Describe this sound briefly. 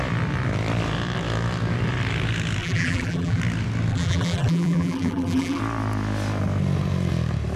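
Racing ATV engines running hard, their pitch rising and falling over and over as the riders accelerate and back off.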